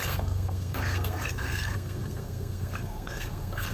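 A spoon stirring and scraping in a small bowl, mixing ground spices with water into a paste: several irregular scrapes and clinks.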